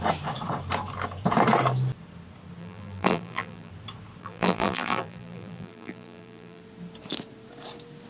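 Steel parts of a homemade angle-grinder stand being handled and set down on a wooden workbench: a run of sharp clicks and knocks in the first two seconds, then single sharper knocks about three and five seconds in.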